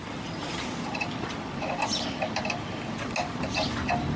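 A few faint, short clicks and ticks of hands handling the pressure washer's brass pump fittings, the sharpest about three and a half seconds in, over a low steady background hiss.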